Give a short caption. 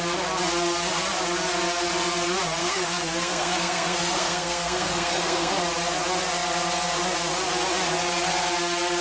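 DJI Phantom 3 Advanced quadcopter's four motors and propellers running.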